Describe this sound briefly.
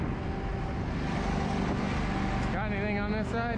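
A fire truck's engine running steadily while a water stream from its nozzle hisses onto the ground.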